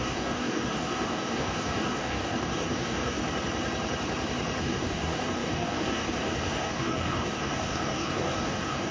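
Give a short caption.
Airbus A320-family airliner running on the ground: a steady jet whine over a low rumble, with a thin high whistle held throughout.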